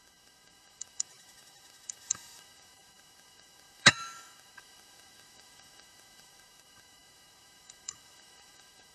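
A single shot from a BSA R10 Mk2 .177 pre-charged pneumatic air rifle about three and a half seconds in: one sharp crack with a short ringing tail. A few faint clicks come before it and two more near the end.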